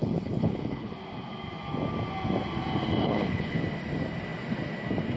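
ÖBB Talent electric multiple unit running past along the platform: steel wheels rumbling and knocking over the rails, with a faint high whine over it.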